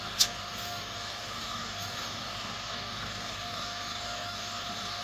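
XCMG LW300KN wheel loader's diesel engine running steadily at low revs, with a single sharp click about half a second in.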